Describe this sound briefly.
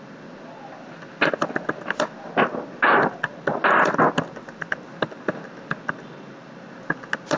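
Computer keyboard typing.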